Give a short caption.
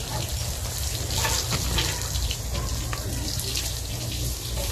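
Water from a garden hose spraying onto a cow's back, a steady, faint hiss.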